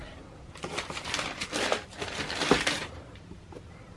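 Tissue paper crinkling and rustling as it is pulled back from a pair of sneakers in a cardboard shoebox, starting just under a second in and lasting about two seconds, with a few sharp crackles.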